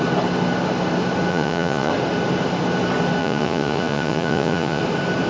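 Cabin noise inside a Boeing 737-800 taxiing: the steady hum of its CFM56-7B jet engines at low thrust, mixed with the hiss of cabin air, a few steady tones running through it.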